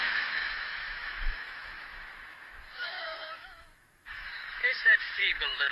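Anime soundtrack: a noisy, hissing magic effect that fades away over about four seconds, then faint character dialogue starting about four seconds in.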